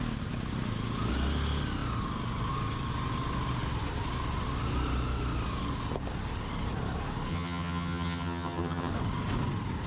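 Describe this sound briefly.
Bajaj Pulsar NS160's single-cylinder engine running at low revs as the motorcycle picks its way slowly over a rocky dirt track, with a wavering whistle-like tone over it through most of the stretch.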